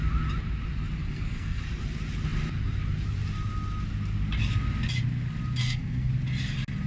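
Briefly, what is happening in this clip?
Steady low hum of street traffic and idling engines.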